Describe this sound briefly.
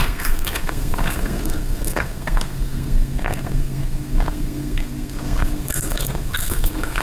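Close-miked eating of Indian food: chewing and biting with many small wet mouth clicks and smacks, and a few crunchy bites.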